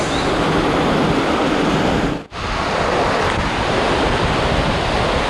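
Steady rushing of a tall waterfall, heard close to its base with spray and wind on the microphone. The sound drops out for a moment near the middle, then picks up again.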